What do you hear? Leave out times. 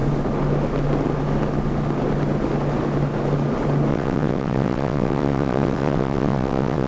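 Wind buffeting a camera mounted on the roof of a moving car, a steady rushing noise over a constant low hum of the car and road.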